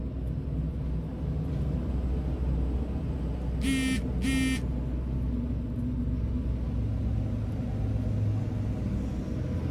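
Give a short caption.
Steady low background rumble.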